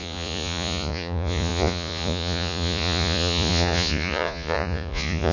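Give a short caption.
Aerosol spray paint cans hissing in long bursts of spraying, with brief pauses and a few sharp clicks between bursts, over a steady low hum.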